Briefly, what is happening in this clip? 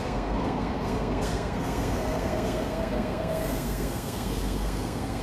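Rome Metro train running through a tunnel, heard from inside the car: a steady rumble of wheels and running gear.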